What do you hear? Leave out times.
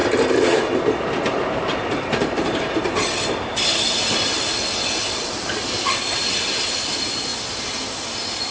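DR class 118 (V 180) diesel-hydraulic locomotive running past with no train.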